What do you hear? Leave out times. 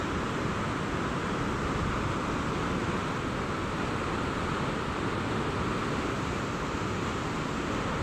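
Large waterfall in heavy flow: a steady, loud rush of water pouring over rocks.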